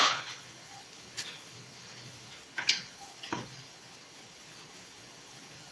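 A metal hair clipper and a screwdriver handled on a workbench: a short clatter at the start, then two sharp taps about two and a half seconds in, over a faint steady hum.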